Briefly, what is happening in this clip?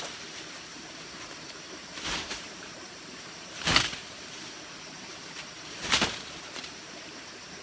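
Leafy branches swatted at a wasp nest in a tree stump.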